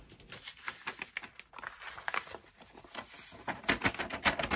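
Handling noises of craft tools and small pots on a worktable: a sharp click at the start, then scattered taps, clicks and light rustling that grow busier near the end.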